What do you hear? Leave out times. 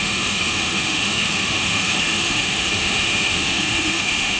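Large sawmill band saw running steadily while planks are fed through the blade: a continuous loud, high whine with machine noise underneath. A few faint knocks of wood being handled come now and then.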